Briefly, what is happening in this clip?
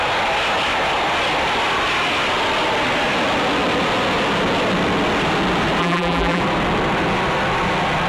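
Military jet aircraft flying low and climbing away, its jet engine noise very loud and steady, near the limit of the microphone.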